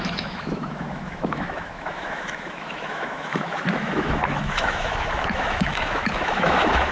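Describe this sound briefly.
Water splashing and churning from swimmers' front-crawl strokes, a dense crackle of small splashes, with wind rumbling on the microphone.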